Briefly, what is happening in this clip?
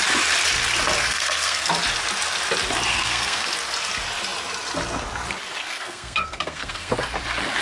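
Pork pieces with onions and freshly added tomato sizzling in oil in a nonstick frying pan, stirred and scraped with a wooden spoon.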